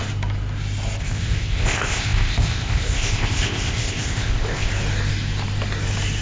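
Handheld whiteboard eraser rubbing back and forth across a whiteboard, wiping off marker writing, in uneven strokes over a steady low hum.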